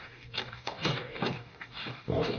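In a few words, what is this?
handling noise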